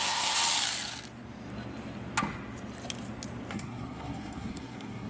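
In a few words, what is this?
electric ratchet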